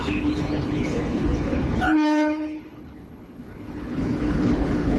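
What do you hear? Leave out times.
Indian Railways electric locomotive and its train running into the platform, a steady rumble and clatter close by.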